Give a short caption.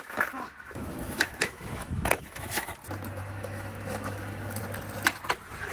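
Skateboard wheels rolling over rough concrete, broken by several sharp clacks of the board popping and landing.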